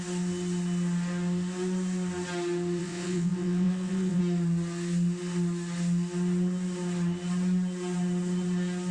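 Cordless random orbital sander running steadily against the top of an old wooden chest of drawers: a steady hum with the hiss of sandpaper on the surface, wavering slightly in level as it is pushed back and forth.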